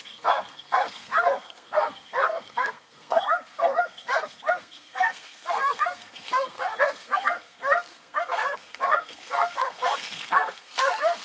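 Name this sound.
dog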